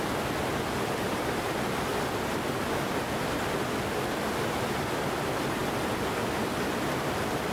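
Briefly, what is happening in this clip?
Waterfall pouring, a steady, even rush of falling water.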